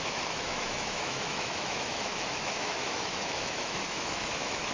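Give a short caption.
Hailstorm: small hailstones and rain pelting clay roof tiles and a flooded street, a loud, dense, steady hiss and patter.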